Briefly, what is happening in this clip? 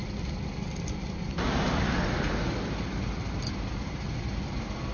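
Street traffic: a low engine rumble throughout.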